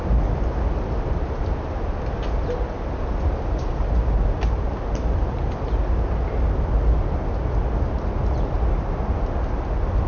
recorded on one of the paths in Morasko forest. Church bells coming form Suchy Las town, a truck climbing forest road made of concrete slabs, rumbling with its iron container, gusts of wind bring down a shower of branches and acorns. (roland r-07 internal mics)
Suchy Las, Poland